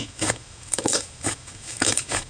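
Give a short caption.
Grey cloud-creme-over-butter slime ('mallow butter parfait') being pulled, stretched and pressed flat by hand, tearing and crackling as its airy texture breaks. A run of short, irregular crackles.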